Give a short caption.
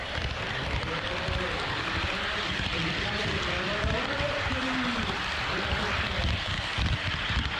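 Running noise of an HO scale model train on KATO Unitrack, heard from a camera riding on it: a steady rumble of wheels on the rails with dense, rapid rattling clicks.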